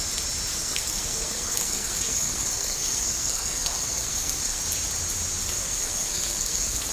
松菸一號倉庫, Taipei City - Rain and Cicada sounds
Rainy Day, Thunder, Cicada sounds